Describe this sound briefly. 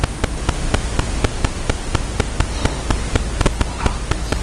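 Amplified recorder audio: a steady loud hiss with frequent small clicks and taps. It is played as an EVP in which the uploader hears a voice saying 'again'.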